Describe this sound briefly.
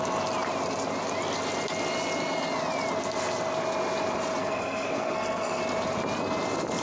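Electric fishing reel winding in line.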